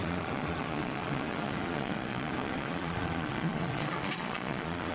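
Komatsu WA470 wheel loader's diesel engine running steadily under load as the bucket is raised and emptied into a railway wagon, with a few short knocks about four seconds in.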